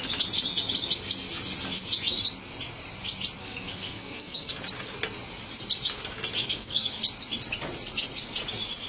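European goldfinches twittering: a dense, overlapping stream of short, high chirps that keeps going without a break.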